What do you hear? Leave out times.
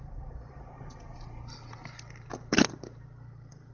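Car engine's low steady hum heard from inside the cabin while creeping in slow traffic, with irregular sharp clicks and rattles from loose things in the car.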